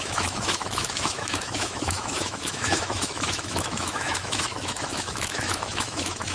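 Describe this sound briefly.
Burro hooves clip-clopping steadily on a paved road, heard up close from the pack saddle the camera rides on, with a continuous run of small knocks and clatter.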